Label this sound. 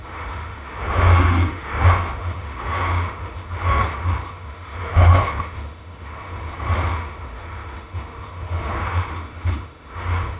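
waves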